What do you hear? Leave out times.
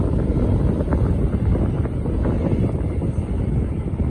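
Loud wind noise on the microphone over surf breaking on a beach.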